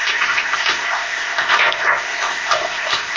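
Computer keyboard keys clicking as an email address is typed: about a dozen quick, irregular keystrokes, one louder than the rest about halfway through.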